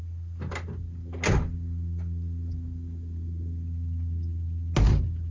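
Pickup truck's camper-shell rear hatch and tailgate being shut: a light knock about half a second in, a sharper thunk soon after, and a loud, deep slam near the end.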